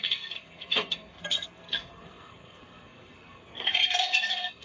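Steel tools knocking and clinking on a truck's propeller shaft while its worn centre (hanger) bearing is being removed: a few sharp metallic taps, then a longer ringing metal clatter about four seconds in.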